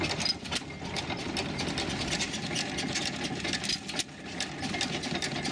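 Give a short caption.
Antique stationary gas engines running, a steady mechanical sound with rapid fine ticking of the valve gear, broken by a few brief dips where one engine gives way to another.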